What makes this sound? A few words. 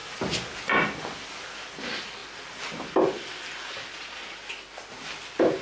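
dartboard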